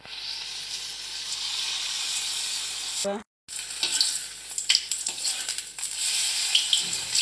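Vadas deep-frying in hot oil in a pan: a steady sizzle that drops out for a moment near the middle. In the second half, a steel slotted spoon clinks and scrapes in the pan as the vadas are turned.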